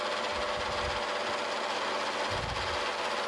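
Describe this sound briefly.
Milling machine face-mill cutter taking a 50-thousandths facing pass across the top of a rough casting, cutting through its hard scale.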